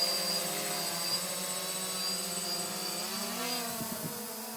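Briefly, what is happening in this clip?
DJI Phantom quadcopter's electric motors and propellers hovering close by, a steady buzzing hum of several tones.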